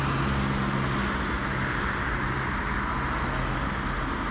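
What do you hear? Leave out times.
Superbike engine pulling at a steady highway speed under a heavy, even rush of wind and road noise.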